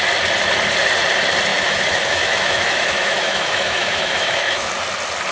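Steady sizzle of chicken and onions frying in oil in an aluminium pressure cooker, an even hiss that drops a little about five seconds in.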